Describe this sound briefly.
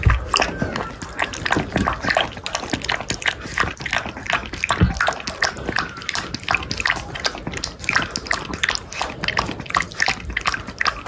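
A month-old puppy lapping milk from a small steel bowl.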